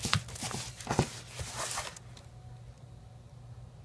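Plastic vacuum-sealer bag being handled: a few brief rustles and light taps in the first two seconds, then faint background.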